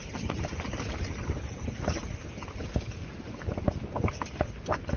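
Mountain bike descending a dirt singletrack: knobby tyres rumbling over the ground with wind rushing on the microphone, and frequent short knocks and rattles as the bike hits bumps.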